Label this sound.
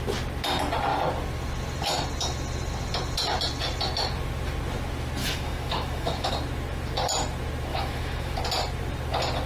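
metal parts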